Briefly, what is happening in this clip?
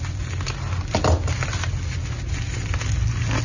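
Plastic bubble wrap crinkling and crackling as it is cut open and pulled off a package.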